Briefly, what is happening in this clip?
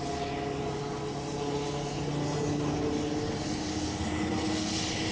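Piasecki X-49A compound helicopter in flight: a steady drone from its rotor, engines and ducted tail propeller, with several held tones that shift a little in pitch.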